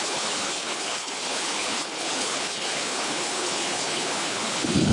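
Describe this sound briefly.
Torrential rain pouring down onto the tracks and the station roof: a loud, steady downpour hiss.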